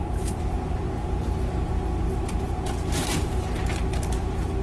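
Steady low hum, with a few short rustles and a louder crinkle of a plastic bag about three seconds in as a bag of almonds is picked up.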